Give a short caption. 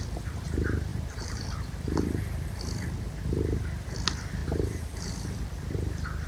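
Domestic cat purring faintly while being stroked.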